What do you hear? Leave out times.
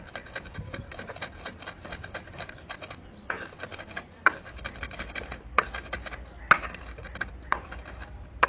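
A rough stone block pressed and ground over crushed slate pencil pieces on a stone slab: a dense crackling crunch.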